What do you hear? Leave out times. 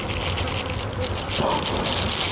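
Soft handling noises: a plastic bag rustling and crinkling with small ticks as hands press pieces of orange into raw seasoned pigeons, over a steady low outdoor background rumble.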